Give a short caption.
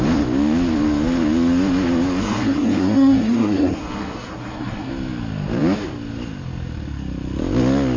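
Motocross bike engine revving hard up and down through the gears, heard from the rider's helmet. The pitch climbs and falls over and over, with the throttle shut off briefly several times for corners.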